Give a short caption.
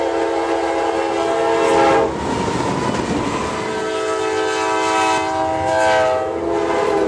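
Diesel freight locomotives sounding their multi-chime air horns in several long blasts, some dropping in pitch as a locomotive passes, over the rumble of engines and wheels on the rails.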